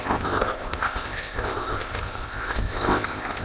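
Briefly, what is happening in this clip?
Intense Tazer MX electric mountain bike descending a rough forest trail: tyres rolling and crunching over dirt and rock, with the bike rattling and knocking over bumps throughout.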